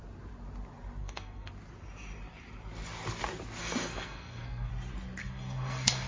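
Scattered light clicks and taps of small cosmetic packaging being handled, with a cluster about two and a half to three and a half seconds in and a sharper click near the end, over a faint steady low hum.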